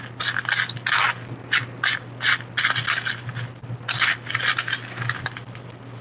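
Fingers scraping and picking through a small dish of crushed glass and shell fragments, a quick, irregular run of faint gritty scratches that stops about five seconds in.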